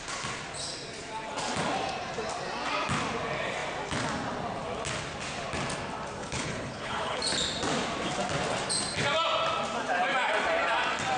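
Basketball being dribbled on a hard gym floor, the bounces echoing around a large hall, with players' voices calling out across the court.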